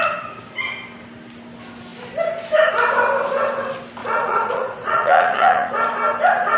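A dog whining and yipping in high-pitched, broken calls: a couple of short yelps, a lull of about a second and a half, then a long run of whines. A steady low hum sits underneath.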